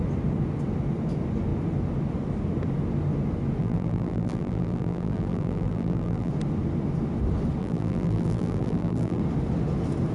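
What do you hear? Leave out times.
Airbus A320 jet engines at takeoff thrust heard from inside the cabin over the wing during the takeoff roll: a steady, loud, low rumble of engine and runway noise.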